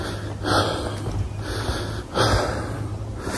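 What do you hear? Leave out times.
A person breathing heavily and rhythmically close to the microphone while walking.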